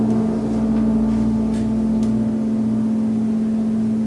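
Clarinet, piano and double bass trio holding a long chord that was struck just before, one low note sustained steadily with its overtones ringing.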